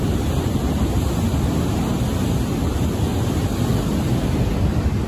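River in flood rushing past, a steady, unbroken noise of fast-moving water.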